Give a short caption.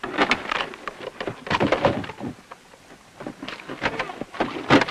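Irregular knocks, thuds and scrapes on the wooden planks of a small fishing boat as a fish is hauled aboard on a hand line and handled.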